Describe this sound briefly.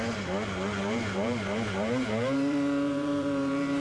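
Polaris Khaos 9R snowmobile's two-stroke twin engine idling low.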